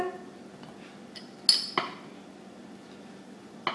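Small plastic rolling pin clicking and knocking against a granite countertop as gum paste is rolled out: a sharp click a little under two seconds in, a softer knock just after, and a faint tick near the end.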